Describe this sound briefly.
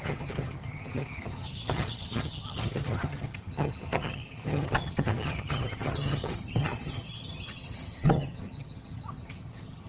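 Loose coco coir substrate rustling and scraping as a gloved hand spreads it across the bottom of a plastic storage bin, with a couple of dull knocks against the bin.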